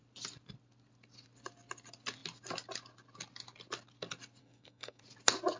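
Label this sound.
scissors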